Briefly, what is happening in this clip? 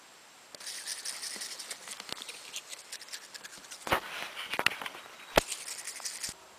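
Handheld camera being moved about and handled close to its microphone.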